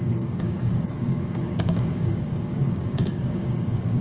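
Two faint keystrokes on a computer keyboard, about a second and a half apart, the second louder, over near silence.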